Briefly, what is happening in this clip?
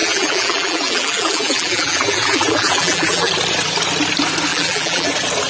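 Small mountain spring trickling from a rock face into a shallow pool, a steady splashing of water.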